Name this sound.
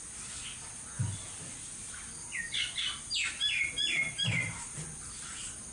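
bird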